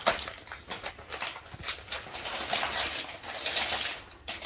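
Gift wrapping paper crinkling and rustling as a present is unwrapped, a quick run of crackles that pauses briefly near the end.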